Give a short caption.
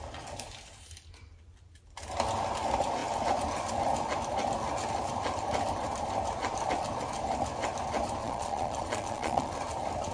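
Paint-pouring spinner turning a canvas, a faint steady whir with a patter of small clicks.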